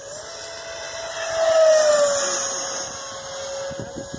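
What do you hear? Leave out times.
E-flite Viper 70mm electric ducted fan of a foam RC Viggen jet whining in flight on 6S power.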